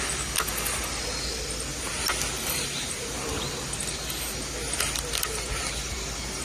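Four sharp clicks from a baitcasting reel being handled, about a second apart at first and then two close together near the end, over a low steady rumble.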